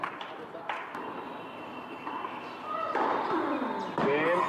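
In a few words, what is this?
tennis ball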